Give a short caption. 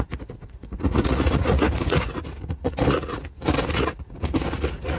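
Serrated bread knife sawing back and forth through a hard, stale bagel on a plastic cutting board, with scraping, crunching strokes. The strokes come in runs with short pauses between them.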